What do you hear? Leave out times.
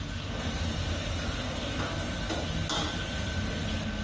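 Commercial kitchen ambience: scattered sharp knocks and clanks of pots, pans and utensils over a steady hum with a faint high whine.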